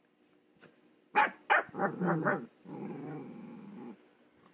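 Husky puppy play-growling while play-fighting with a hand: two sharp barks about one and a half seconds in, a quick run of short growly calls, then a low growl lasting about a second.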